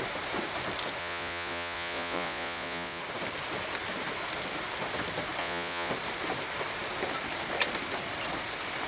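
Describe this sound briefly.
Steady rain falling in an even hiss.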